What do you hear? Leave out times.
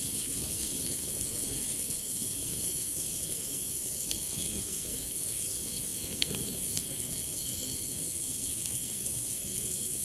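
Night insect chorus in forest: a steady high hiss with faint, evenly pulsing trills.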